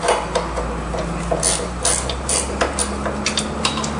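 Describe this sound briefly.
Hand tools clinking and knocking against metal suspension parts as the lower nut of a front sway bar link is worked off, with a steady low hum underneath.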